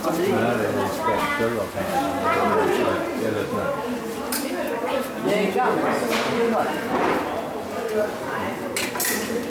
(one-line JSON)
{"title": "hjärta to hjärta, huge 2nd hand boutique", "latitude": "58.43", "longitude": "15.61", "altitude": "38", "timezone": "GMT+1"}